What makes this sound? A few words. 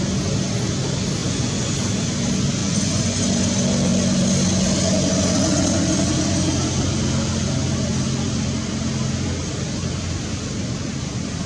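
vehicle engine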